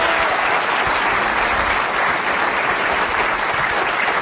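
Audience applauding, a sustained round of clapping that slowly fades toward the end.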